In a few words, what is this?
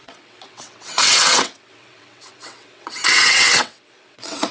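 power drill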